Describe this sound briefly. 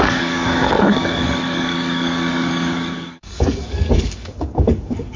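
Kubota BX2660 compact tractor's diesel engine running steadily while the front loader lifts out an uprooted bush.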